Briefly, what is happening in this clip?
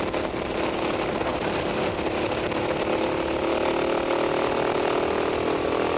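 Racing kart engine running at high revs under full throttle.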